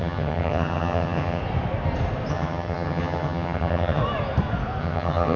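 Busy gymnasium during volleyball play: volleyballs bouncing and thudding on the hard floor in quick, irregular succession, under overlapping voices of players and spectators.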